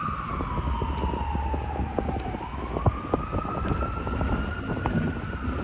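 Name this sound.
siren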